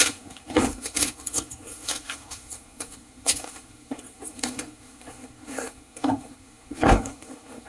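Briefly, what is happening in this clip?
ATV grab bar being worked up and out from under the rear plastic fender.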